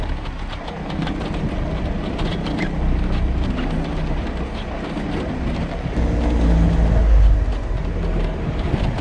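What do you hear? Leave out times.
Off-road vehicle driving along a rough track: a steady, heavy low rumble of engine and drivetrain, with scattered knocks and rattles.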